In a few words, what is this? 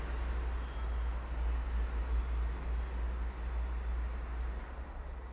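vehicle engine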